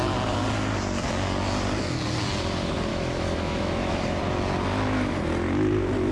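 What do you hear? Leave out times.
Racing ATV engine heard close from on board at full race pace, its pitch rising and falling again and again as the throttle is opened and closed and gears change through the turns.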